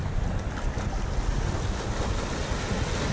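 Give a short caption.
Wind buffeting the microphone over shallow sea water.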